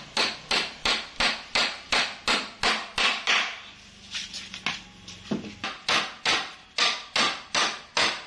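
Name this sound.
hammer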